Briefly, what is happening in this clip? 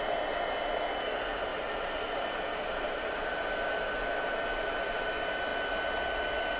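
Handheld craft embossing heat gun running steadily, its fan blowing hot air with a constant high whine on top, held over a card to melt embossing powder.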